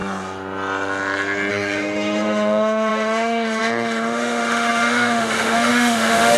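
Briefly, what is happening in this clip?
Radio-controlled aerobatic model airplane's engine and propeller running through manoeuvres, the pitch gliding up and down with the throttle.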